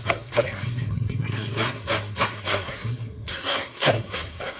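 Kitchen knife slicing through a head of romaine lettuce onto a wooden cutting board: a quick run of crisp cutting strokes, about three a second, over a low steady hum.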